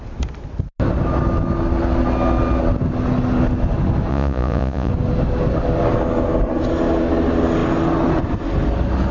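Wind on the microphone, cut off by a brief dropout about half a second in. After it, an engine runs steadily with a hum of several held tones.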